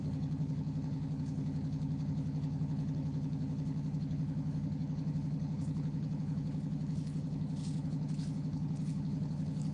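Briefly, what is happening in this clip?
Chevrolet Caprice's LT1 5.7-litre V8 being cold-started. The starter cranks briefly.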